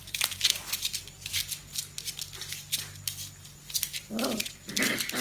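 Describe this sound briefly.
Puppies play-fighting: claws scratching and skittering on a hard floor.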